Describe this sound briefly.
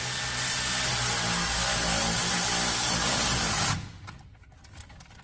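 Battery-powered ratchet running bolts in, in a few stop-start runs.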